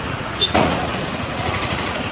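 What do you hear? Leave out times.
Road traffic passing on a town street.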